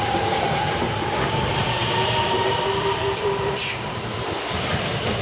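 JR West 225 series electric train accelerating away from the platform: the motors' whine rises steadily in pitch over the rumble of wheels on rails. Two sharp clicks come about three and a half seconds in.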